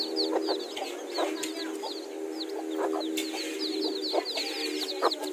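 A brood of young chicks peeping continually, many high, falling peeps a second, while the mother hen gives short low clucks among them.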